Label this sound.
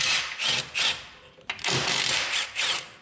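impact driver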